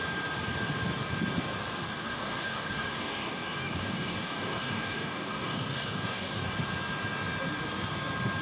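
Electric water pump motors running steadily, a constant hum with a high whine over it, then dropping away abruptly near the end.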